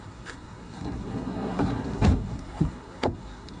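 Handling noise and knocks from the van's doors and body: a sharp thump about halfway through and two lighter knocks near the end, over a steady low rumble.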